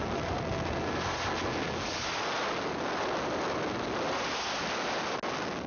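Freefall wind rushing over a helmet camera's microphone, a loud steady roar of air that turns duller near the end.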